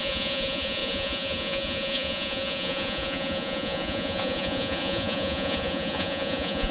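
Bacon and sausages sizzling steadily on a Campingaz portable gas grill.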